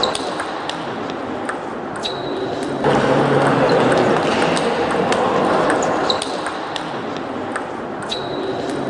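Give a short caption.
Table tennis rally: the ball clicks sharply off the bats and the table in an irregular run of hits, some leaving a short ringing ping. One player uses long-pimple OX rubber and the other short pimples. A steady murmur of voices and play in a busy sports hall runs underneath.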